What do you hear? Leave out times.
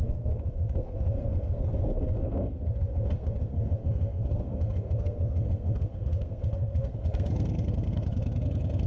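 Honda VTX1300C's liquid-cooled V-twin engine pulling up through the gears.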